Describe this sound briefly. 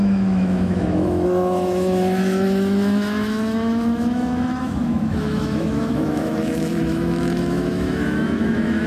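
Historic Formula Junior single-seater race cars at speed, several engines heard at once, their notes repeatedly rising and falling as they accelerate, lift and change gear through the corners.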